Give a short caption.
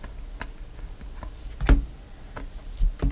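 Football trading cards being flipped through by hand and dropped onto stacks.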